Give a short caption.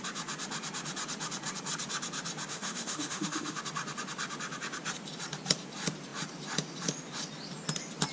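Fast, steady scratchy rubbing on the brass end fitting of an old boxwood folding rule as it is hand-polished.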